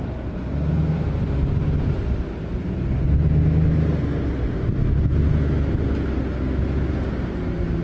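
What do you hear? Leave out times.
Jeep Grand Cherokee WJ engine revving up and down again and again as the 4x4 crawls through a deep rut.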